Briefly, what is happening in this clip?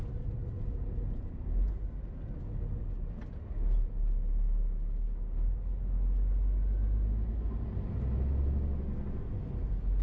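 Scania R450 lorry on the move: a steady low rumble of its six-cylinder diesel engine and road noise.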